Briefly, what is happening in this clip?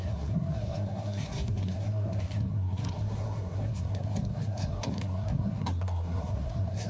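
Boat's outboard motor running steadily: a constant low rumble with a steady whine over it, with scattered brief clicks and knocks.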